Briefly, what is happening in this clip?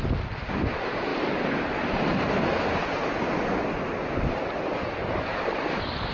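Whitewater rapid rushing around a kayak in high river flow, a dense steady roar of churning water with water and air buffeting the microphone.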